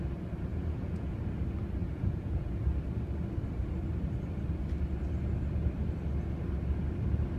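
Car cabin noise while driving at low speed: a steady low rumble of engine and tyres on the road. Near the end come two short hissing swishes.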